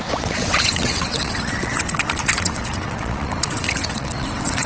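Mute swan dabbling its bill at the water surface to take floating food, giving quick irregular clicks and small splashes over a low steady rumble.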